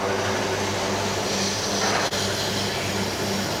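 Petrol running from a pump nozzle into a Honda NC750's fuel tank, a steady rush over the low, even hum of the petrol pump's motor, with a single click a little over two seconds in.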